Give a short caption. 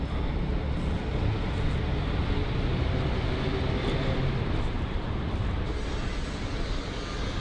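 City street ambience: a steady wash of traffic noise, heaviest in the low end.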